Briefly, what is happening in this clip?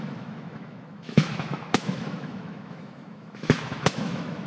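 Aerial firework shells bursting one after another.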